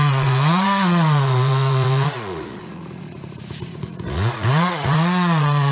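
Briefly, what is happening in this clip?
Stihl MS 660 single-cylinder two-stroke chainsaw cutting at the base of a tree, its engine pitch dipping under load and rising again.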